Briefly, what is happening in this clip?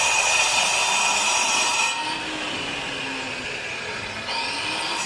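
Angle grinder with a cutting disc cutting a chase into a concrete block wall, a loud steady whine over a grinding noise.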